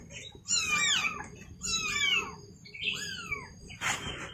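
Kittens mewing: about three bouts of high, thin cries that rise and fall in pitch, several voices overlapping. A short knock or rustle near the end.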